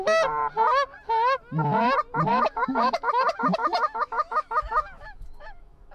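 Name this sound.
goose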